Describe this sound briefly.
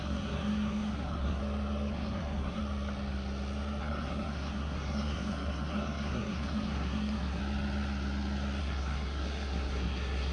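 Fiat 640 DT tractor's four-cylinder diesel engine running steadily while pulling a reversible plough.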